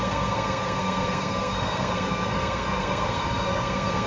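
Steady fan noise with a constant high whine and a low hum, unchanging throughout.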